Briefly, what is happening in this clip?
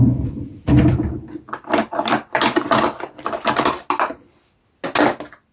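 Cutlery and kitchen utensils clattering as a drawer is rummaged through: a quick, irregular run of clicks and knocks.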